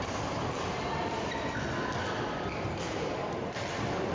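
Badminton rally in a large hall: rackets striking the shuttlecock in repeated short, sharp hits over the steady din of the hall.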